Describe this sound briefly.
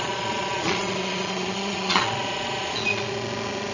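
Automatic paper plate making machine running.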